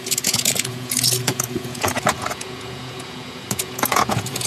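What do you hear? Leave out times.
Hand-stitching leather: faint clicks and rustles of the needles, with several short rasps as the thread is drawn tight through the strap, over a low steady hum.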